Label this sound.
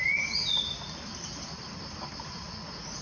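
bird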